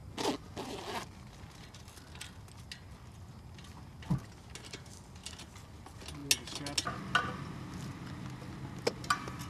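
Gloved hands rustling and scraping a rope, a knock, then several sharp metallic clicks and clanks as a hot air balloon's burner frame is fitted onto the basket's uprights.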